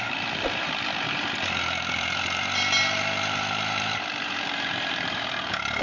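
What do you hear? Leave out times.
Eicher 480 tractor's diesel engine labouring under heavy load while the tractor is stuck in deep mud. The engine speed rises and falls repeatedly.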